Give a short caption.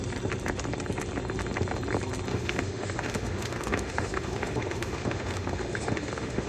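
Breaded chicken cutlets frying in hot oil in a skillet: a steady sizzle with dense crackling and popping of the oil.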